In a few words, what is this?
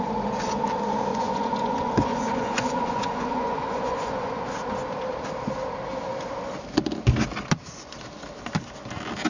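trim tool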